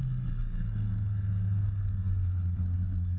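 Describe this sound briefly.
Engine of a small track vehicle, heard onboard.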